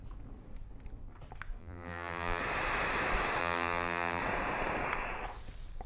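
A long draw on a vape mod: a steady hiss of air pulled through the atomiser as the coil fires, lasting about three and a half seconds, with a few small clicks before it.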